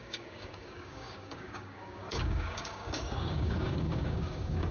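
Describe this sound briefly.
A wooden interior door being opened by hand: light clicks.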